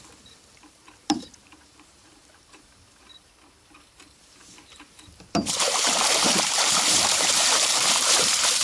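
A pike thrashing in a landing net at the water's surface, splashing hard and without a break from a little past halfway through. Before that it is quiet, apart from a single knock about a second in.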